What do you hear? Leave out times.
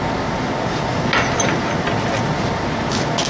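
A plywood disc being handled on a wooden bench jig.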